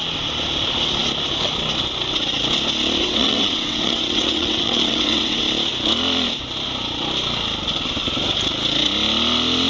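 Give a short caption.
Husqvarna 501 Enduro's single-cylinder four-stroke engine under way off-road, its pitch rising and falling again and again as the throttle is opened and closed, with a steady high hiss over it.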